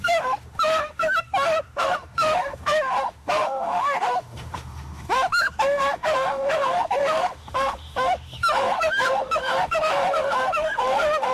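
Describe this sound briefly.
A pack of rabbit hounds baying and yelping loudly in full cry, their voices overlapping almost without a break as they run a rabbit's scent.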